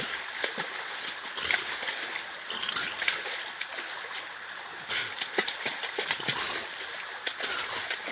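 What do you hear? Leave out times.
Staffordshire Bull Terrier thrashing and splashing in lake water as she tugs at an overhanging tree branch with her teeth: continuous churning water with irregular sharp splashes.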